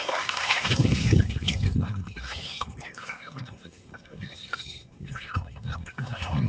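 Shallow water splashing and trickling as someone wades through it. The low swishes are loudest about a second in, then fade to scattered small splashes.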